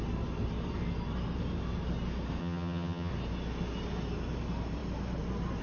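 Interior of a Metro Cammell 'MLR' electric multiple unit standing at a platform: a steady low hum and rumble from its on-board equipment.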